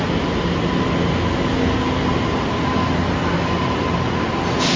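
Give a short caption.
Train running.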